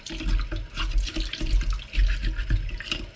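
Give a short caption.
Kitchen faucet running onto a piece of dragon stone held under it, the water splashing into a stainless steel sink, with irregular knocks and rubbing as hands work the rock. The stone is being rinsed to wash loosened clay and debris out of its pores.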